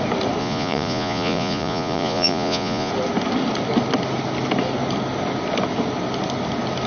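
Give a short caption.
Sewer inspection camera rig being fed down a sewer pipe: a steady hiss and low hum, with a few sharp clicks and knocks as the push cable goes in.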